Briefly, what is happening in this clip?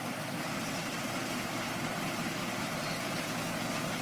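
New Holland 3550 AL combine harvester's six-cylinder Iveco/Fiat diesel engine and threshing gear running steadily while cutting barley, growing louder as it approaches. Later the combine is unloading grain through its auger into a cart, a steady running sound with a high hiss.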